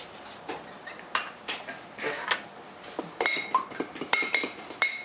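Eggs being cracked into a small ceramic dish, a few sharp taps and cracks, then from about three seconds in a fork beating the eggs against the dish in fast, ringing clinks of metal on ceramic.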